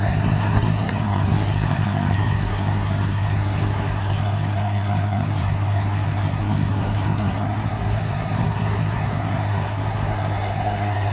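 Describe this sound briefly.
Kubota DC70 combine harvester's diesel engine running steadily at constant speed, an even low drone that holds throughout.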